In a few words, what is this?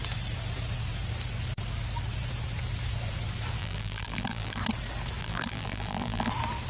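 animal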